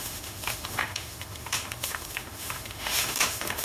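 Paper rustling and crinkling as a page of a thick, heavily decorated journal is turned by hand, with scattered soft clicks and taps. The loudest crackle comes about three and a half seconds in.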